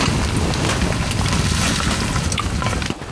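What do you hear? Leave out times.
A low steady rumble with scattered crinkles and light clicks as hot water is poured from a cooking pot into a foil freeze-dried meal pouch.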